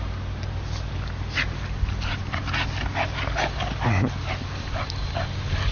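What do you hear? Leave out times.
Blue Staffordshire bull terrier panting while mouthing and chewing an old boot, with scattered short clicks and rustles throughout.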